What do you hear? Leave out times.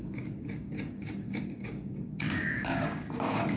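Handling sounds from wiring the back of a modular switch plate: irregular clicks and knocks as a screwdriver and stiff wire work against the plastic socket terminal, with light rustling between them.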